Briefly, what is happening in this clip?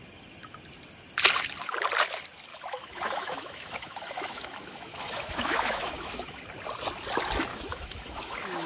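Water dripping and trickling off a wet cast net held up out of the water.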